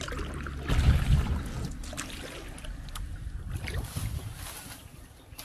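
Kayak paddle strokes dipping and dripping in calm water, with wind rumbling on the microphone, strongest about half a second in. The sound drops off near the end as the kayak glides in under a low bridge.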